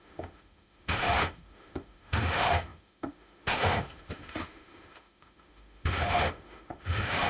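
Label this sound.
card scraper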